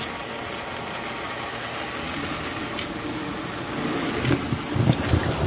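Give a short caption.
Bissell CleanView bagless upright vacuum running steadily, with a high motor whine. Frequent clicks and rattles come through as confetti, glitter and balloon scraps are sucked up off a shag rug.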